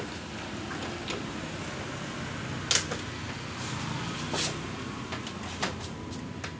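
Scattered plastic clicks and knocks as the plastic frame and LCD panel of a Samsung UA40F5000 LED TV are lifted off its backlight assembly, with one sharp click a little over two and a half seconds in. A steady low hum runs underneath.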